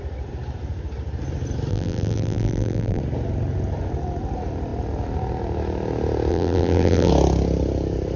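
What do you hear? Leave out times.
Motorcycle engine running steadily at low road speed, with a rumble of road and wind noise.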